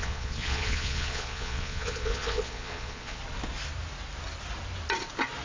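Liquid trickling as it is poured from a clay jug into a clay pot, over a steady low rumble, then a few sharp clicks of the clay lid being set on the pot near the end.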